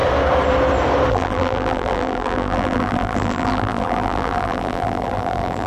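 JR Shikoku express diesel railcar (2000/N2000 series) approaching slowly, its engine running with a steady rumble and whine. The sound swells to its loudest about two seconds in, then eases.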